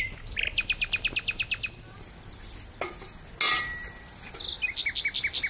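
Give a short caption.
Irregular taps of a knife chopping onion on a wooden cutting board, with birds chirping and chickens calling in several short rapid trills.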